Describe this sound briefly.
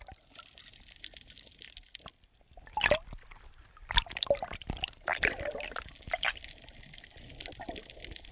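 Water heard from a camera held underwater.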